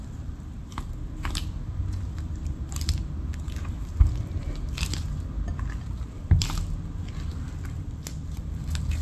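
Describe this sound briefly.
Hands working sticky pizza dough in a ceramic bowl: soft squishes with scattered small clicks.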